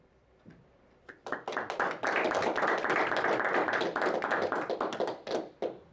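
Audience applauding: many hands clapping, starting about one and a half seconds in and dying away just before the end.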